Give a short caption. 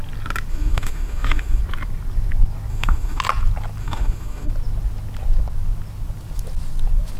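A Doberman chewing and crunching raw food, with irregular sharp crunches and wet clicks, over a steady low rumble.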